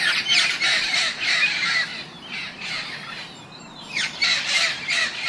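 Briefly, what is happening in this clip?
Parakeets calling in a flock.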